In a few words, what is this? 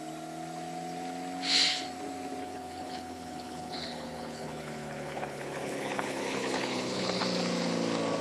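model boat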